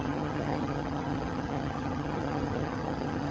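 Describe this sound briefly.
Subway train running with a steady mechanical hum.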